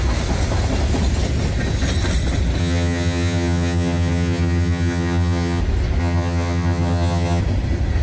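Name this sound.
freight train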